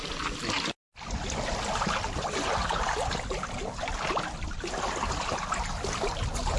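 River water running at a stony bank: an even rush with scattered small clicks. The sound cuts out completely for a moment about half a second in.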